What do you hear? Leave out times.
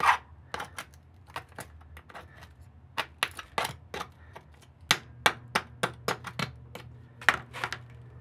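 Metal scraper blade chipping and scraping cured anchoring epoxy off a concrete floor around a threaded-rod anchor.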